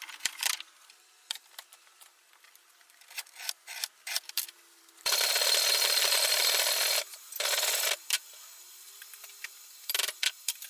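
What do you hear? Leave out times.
Hand tools at a workbench: scattered sharp taps and clicks.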